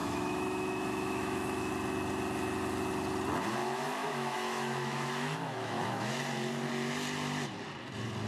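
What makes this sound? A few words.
monster truck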